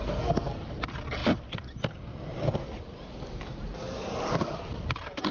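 Skateboard wheels rolling over concrete, a steady low rumble broken by several sharp clacks.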